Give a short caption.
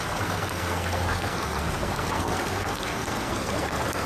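Steady rushing of a flowing river, with scattered faint crackles from the wood fire burning under the pan.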